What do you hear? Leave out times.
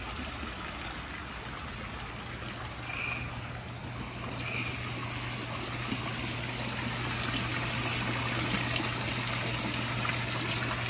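Gray treefrogs calling, with short trills standing out now and then, over a steady trickle of water and a low hum.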